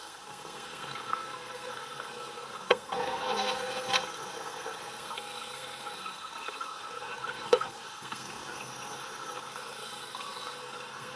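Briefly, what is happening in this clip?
Underwater sound beside working scuba divers: a faint steady hum with thin steady tones, a few bubbly surges of regulator exhaust, and about six sharp clicks spread through.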